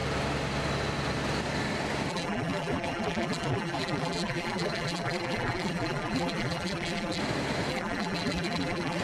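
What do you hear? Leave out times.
Helicopter in flight: the steady, loud drone of its engine and rotors.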